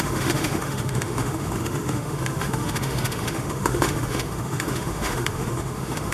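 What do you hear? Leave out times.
Riding noise from a bike rolling along a paved path.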